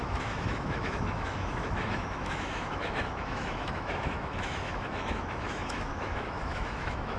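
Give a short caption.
Wind rushing over the microphone of a camera carried by a running person, a steady rumbling noise with the runner's footfalls ticking through it.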